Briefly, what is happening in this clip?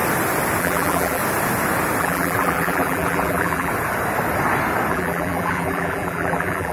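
Water jetting from a hose onto a wet floor.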